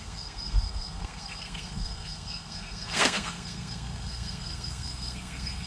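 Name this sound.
cricket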